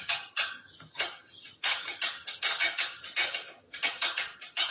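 Sharp metallic clicks, about two or three a second, as a hex key is turned in short strokes and refitted to screw in the bolt of a steel center kickstand on a bicycle frame.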